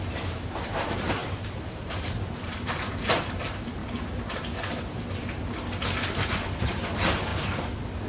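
Bedsheets rustling and soft thumps as a silver chinchilla Persian cat scampers and pounces on a bed, in irregular bursts with a sharper thud about three seconds in.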